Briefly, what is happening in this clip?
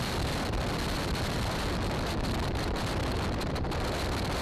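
Loud, steady wind noise buffeting the microphone of a camera on a moving motorcycle, with the motorcycle's engine running underneath at cruising speed.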